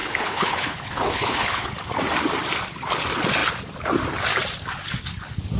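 A person wading through knee-deep floodwater, the water splashing and sloshing around the legs with each stride, easing off near the end.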